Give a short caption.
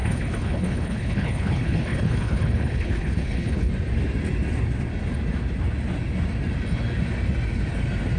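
Freight train coal hopper cars rolling past close by: a steady rumble and clatter of steel wheels on rail, with some high wheel squeal.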